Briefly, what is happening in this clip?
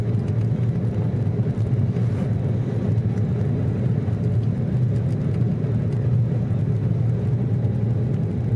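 Airliner cabin noise on descent: a steady, deep rumble of the jet engines and rushing air heard from a window seat.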